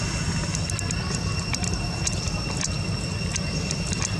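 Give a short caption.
Near-quiet forest ambience: scattered small clicks and crackles.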